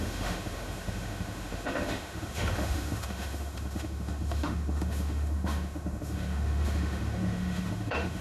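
Thick tamarind chutney bubbling as it reduces in an aluminium saucepan on a gas burner, over a steady low rumble. A spatula scrapes and knocks in the pan a few times, the sharpest knock about eight seconds in. The chutney is being cooked down until it turns glossy.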